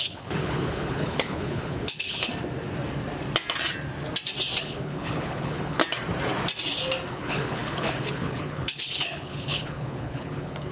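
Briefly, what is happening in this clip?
Flat metal spatula scraping and knocking against an iron kadai as a thick paste is stirred and turned, with rapid, irregular clinks and scrapes. A steady low hum runs underneath.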